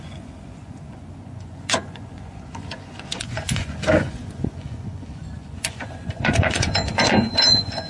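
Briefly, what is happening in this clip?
A 3/8-inch flexible-head ratchet clicking and metal tools clinking in scattered short bursts as a bolt on the power steering pump is turned.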